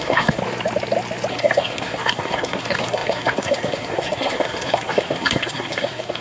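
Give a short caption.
Turtle-tank water trickling and bubbling steadily over a low, even hum, with a few faint clicks.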